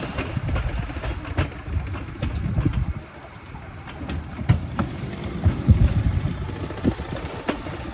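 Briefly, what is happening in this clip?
Rail bike's steel wheels rolling on old jointed railroad track: a steady low rumble with irregular clacks and rattles from the wheels and frame.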